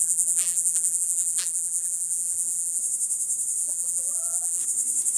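A steady, high-pitched insect chorus pulsing rapidly, with a brief faint rising call about three and a half seconds in.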